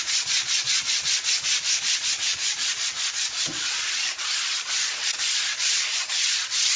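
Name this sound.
sanding pad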